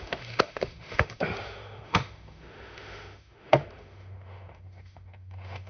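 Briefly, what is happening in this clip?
Hands struggling with plastic toy packaging: scattered sharp clicks, taps and crinkles as a lightsaber part is worked loose, over a faint steady low hum.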